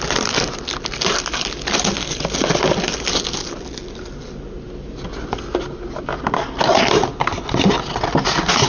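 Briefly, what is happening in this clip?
A cardboard 2019-20 Panini Mosaic blaster box being torn open by hand: scattered irregular tearing and crinkling noises.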